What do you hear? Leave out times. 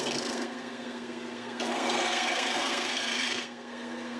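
Gouge cutting a spalted wood blank spinning on a wood lathe: a rough scraping hiss of shavings coming off in repeated passes with short breaks, over the lathe's steady hum. The blank is being rounded over to a bottle-stopper shape.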